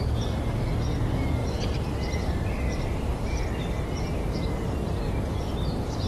berlin, bergmannstraße: dreifaltigkeitskirchhof II - the city, the country & me: holy trinity graveyard II
cemetery ambience, birds
the city, the country & me: april 24, 2011
24 April 2011, 16:32